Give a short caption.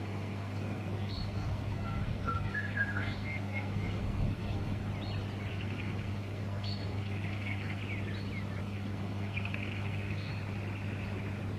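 Fuscous honeyeater nestlings begging in bursts of scratchy, buzzy calls as an adult comes to the nest.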